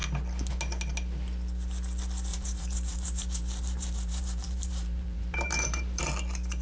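Toothbrush bristles scrubbing a small circuit board and connector in a glass bowl of isopropyl alcohol: a soft, rapid scratching made of many small ticks. About five and a half seconds in come a few light clinks against the glass bowl.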